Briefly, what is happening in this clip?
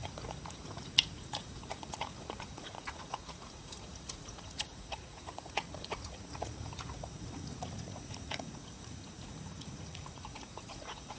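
Dog eating soup from a ceramic bowl: wet mouth sounds of lapping and chewing, with many irregular clicks of teeth and tongue against the bowl.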